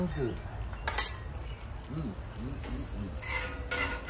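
Metal grill tongs clinking against the grill grate and a metal serving tray as grilled food is lifted off, a few sharp clinks with the loudest about a second in.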